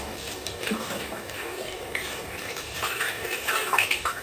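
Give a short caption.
Tap water running into a sink while a toothbrush scrubs softened paint off a small plastic miniature, the bristles scraping in busy spells.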